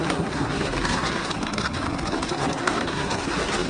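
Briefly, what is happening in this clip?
Jeep Wrangler JKU engine running steadily as it crawls up a rocky trail, under a constant hiss of rain.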